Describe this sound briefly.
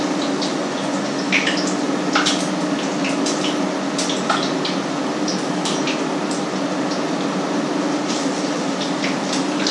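Food frying in a pan on an electric stove: a steady sizzle broken by irregular crackles and pops, over a steady low hum.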